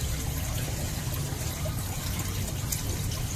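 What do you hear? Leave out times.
Steady trickling water with a low rumble underneath.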